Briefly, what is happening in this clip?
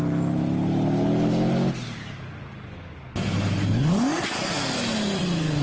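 Turbocharged car engines from three cars in turn.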